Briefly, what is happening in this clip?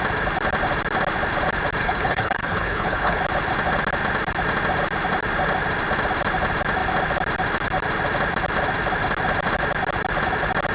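Steady mechanical hum and hiss of the rink's background noise, unchanging throughout with no distinct knocks or voices.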